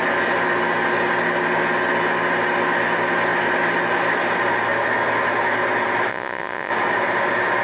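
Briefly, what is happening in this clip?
A DCC sound decoder in a model Class 68 locomotive, playing through its speaker: the diesel engine idles steadily.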